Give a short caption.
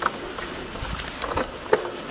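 Mountain bike riding along a dirt trail: a steady rush of tyre and wind noise, broken by sharp clicks and rattles from the bike jolting over bumps, four or five of them standing out.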